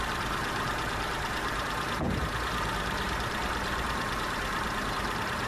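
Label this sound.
car engine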